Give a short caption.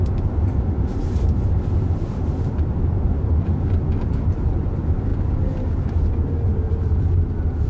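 Road and tyre noise inside the cabin of a Waymo Jaguar I-Pace electric SUV pulling away and driving at city speed.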